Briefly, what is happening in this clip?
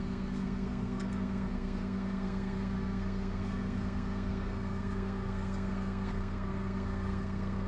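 The engine of the equipment lifting the truck cab runs steadily at a constant speed.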